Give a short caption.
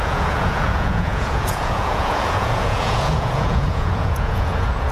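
Steady low rumble of road traffic, with a few faint light clicks.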